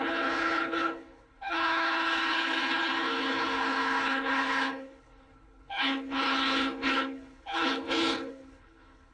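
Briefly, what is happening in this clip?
1989 RSL3LRF multi-bell air horn sounding a steady chord in a series of about seven blasts.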